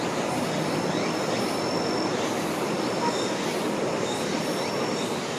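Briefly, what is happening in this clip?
Steady outdoor background noise, an even wash with no single event standing out, with faint high thin tones that come and go over it.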